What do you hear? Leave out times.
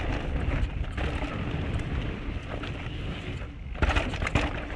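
2021 Canyon Sender CFR downhill mountain bike descending a dirt trail: steady wind rumble on the microphone and tyre noise over dirt and rocks, with frequent sharp knocks and rattles from the bike hitting bumps.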